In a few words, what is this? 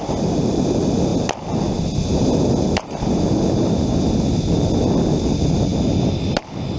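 pistol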